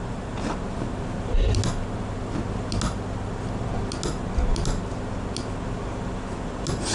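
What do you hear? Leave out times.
Irregular clicking and tapping of computer keyboard keys at a desk, sparse rather than steady typing, with a few louder knocks, over a steady low hum.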